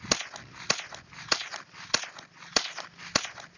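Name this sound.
rifle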